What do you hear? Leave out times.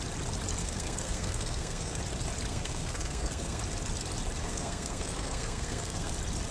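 Steady, even rushing noise, water-like, with no distinct events or changes.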